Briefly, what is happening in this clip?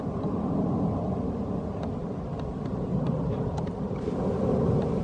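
Boeing 777-200 jetliner on final approach with its gear down, its twin jet engines giving a steady rumble with a faint low hum.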